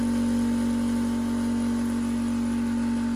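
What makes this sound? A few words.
air compressor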